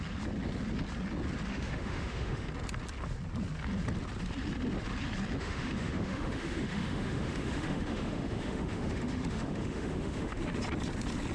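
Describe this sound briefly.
Mountain bike riding fast down a dry dirt and gravel trail, with wind buffeting the microphone: a steady low rumble of wind and tyres on dirt, with occasional small rattles and stone hits.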